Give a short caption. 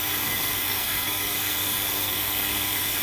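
A refrigerant vacuum pump running steadily with an even motor hum and hiss, evacuating a heat pump's refrigerant circuit.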